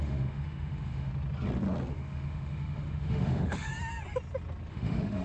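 Steady engine drone heard inside a following vehicle's cabin, mixed with the cammed 6.0-litre V8 of a Chevy Silverado drag truck revving as it spins its tires through deep snow. Louder surges come about one and a half seconds in and again around three and a half seconds in.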